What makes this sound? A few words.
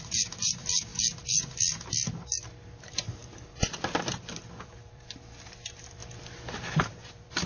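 ratchet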